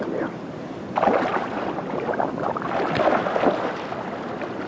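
Water splashing and sloshing in irregular bursts, as of feet wading through shallow water, strongest in the middle stretch.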